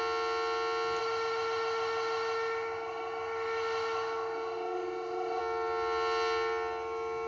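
3D-printed miniature Federal Signal Thunderbolt 1003 siren sounding at full speed, holding a steady pitch of several tones at once. Its horn rotates on a newly printed rotator box, so the sound dips in the middle and swells again as the horn turns.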